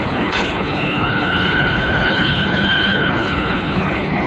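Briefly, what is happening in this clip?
Steady low drone of a container ship's engines and machinery as the ship moves close past the quay.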